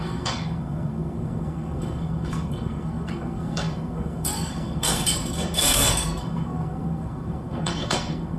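Wire dog crate rattling and clanking as its metal door is handled, with a sharp clatter about six seconds in and smaller clicks before and after, over a steady low hum.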